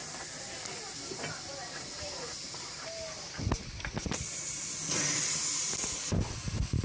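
Steam locomotive letting off a burst of steam, a hiss lasting about a second from about four and a half seconds in, between a few sharp knocks before and after. Faint voices sound in the background.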